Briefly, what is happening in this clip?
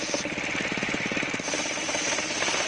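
Large circular saw blade of a homemade sawmill ripping a coconut-wood log lengthwise into a beam: a steady, coarse machine noise.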